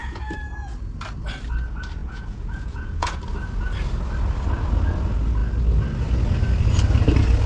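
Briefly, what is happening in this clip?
Roosters crowing over a steady low rumble.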